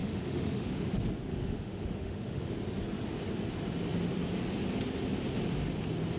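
Steady in-cabin road noise of a Tesla driving on a wet road in the rain: tyres hissing through water and rain on the glass roof and windshield.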